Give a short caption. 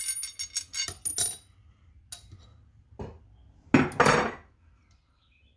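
Metal clinks and knocks from a manual tire changer and motorcycle wheel being handled.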